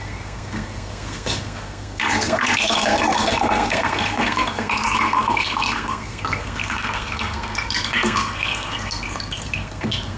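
Fixer being poured out of a Minox daylight developing tank into a plastic measuring jug: the splashing pour starts about two seconds in, is strongest for the next few seconds, then thins to a trickle and drips.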